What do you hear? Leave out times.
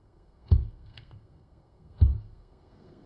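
Soft knocks and light clicks as the front suspension of a 3D-printed 1/8-scale RC car chassis is pushed down by hand and let spring back.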